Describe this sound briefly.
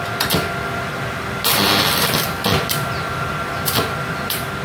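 Stick arc welding with a 4 mm electrode on a MultiPro Solid 125 IGBT inverter welder at its 125 A maximum.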